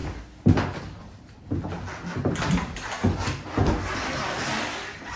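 A bicycle being lifted, turned around and set back down by hand: a series of knocks and clunks, with rattling and rustling in between.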